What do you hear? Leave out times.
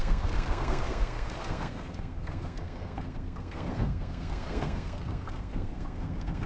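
Water rushing and splashing along the hull of a Melonseed skiff under sail, with heavy wind buffeting on the microphone.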